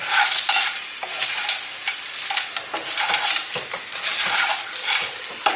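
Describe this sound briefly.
Clams in their shells being stirred with a wooden spatula through breadcrumbs in a frying pan: shells clattering and scraping against each other and the pan in quick, irregular strokes, over the sizzle of the pan on the heat.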